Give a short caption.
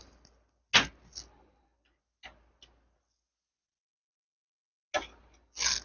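Screwdriver clicking and scraping on the screws and sheet-metal chassis as a laser printer's controller board is unscrewed: short separate clicks with pauses between.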